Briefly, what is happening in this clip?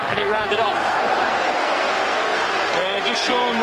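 Football stadium crowd: a steady din of many voices shouting and calling together.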